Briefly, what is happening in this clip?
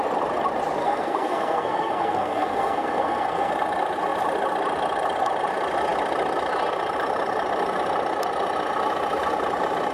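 Recorded diesel engine sound from a model locomotive's sound unit, running steadily at a low, idling-like pace for the whole stretch.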